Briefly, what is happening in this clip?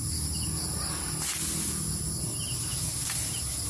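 Insects droning steadily in a sugarcane field.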